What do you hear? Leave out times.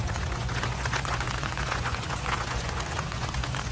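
Steady rain falling: an even hiss with many small, scattered drop ticks.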